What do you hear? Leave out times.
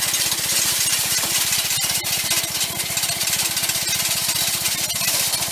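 Wood chipper converted into a bean thresher, its small gasoline engine running steadily with the threshing drum slowed to about 500 RPM while dry bean plants are fed in and smashed.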